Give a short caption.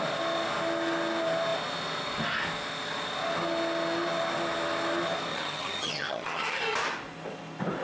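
A milling machine's end mill cutting an aluminium workpiece, a steady machining sound with a held tone.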